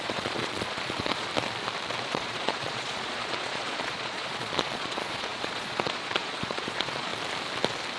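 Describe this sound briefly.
Steady rain falling, with many sharp individual drops striking close by.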